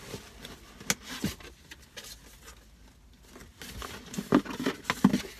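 Hands rummaging in a cardboard shipping box: scattered rustles, scrapes and small taps of packaging and items being handled, with a quieter stretch in the middle.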